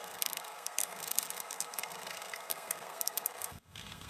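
A small screwdriver loosening the captive bottom-case screws of a Lenovo ThinkPad T470 laptop: light, irregular clicks and scrapes of the bit in the screw heads and against the plastic case, over a faint steady hum. The sound cuts out briefly near the end.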